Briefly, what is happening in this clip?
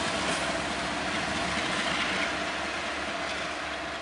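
Norfolk Southern double-stack freight train rolling past slowly, a steady rumble of steel wheels on the rails.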